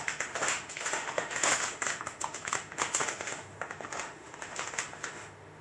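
Hands handling the contents of a motherboard box: a dense run of rustles and small clicks that stops about five and a half seconds in.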